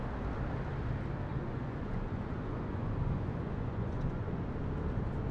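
Steady road-traffic noise of a busy city street: a constant rush with a low engine hum underneath.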